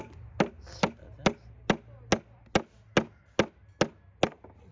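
A tool striking wood in a steady rhythm, about two blows a second, eleven in all, stopping about four and a half seconds in.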